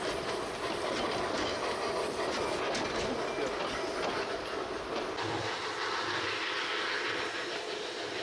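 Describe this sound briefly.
Narrow-gauge steam train running: wheels clattering over the rails, with steam hissing.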